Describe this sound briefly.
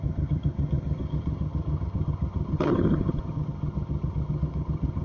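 Triumph Scrambler 900's parallel-twin engine through aftermarket Arrow exhaust pipes, heard from the rider's position. It runs low and steady.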